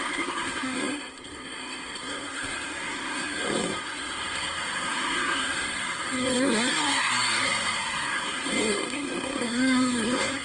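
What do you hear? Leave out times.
Dirt bike engine revving up and down over and over.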